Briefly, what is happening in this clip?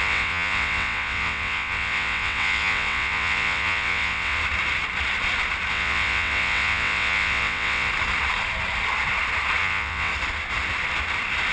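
Steady wind noise buffeting the microphone over a continuous low rumble and hiss, as from a camera moving at speed through the open air.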